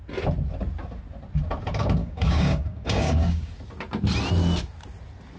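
Power drill driving screws into a plywood dog house roof in several short bursts, with a brief rising whine from the motor near the end.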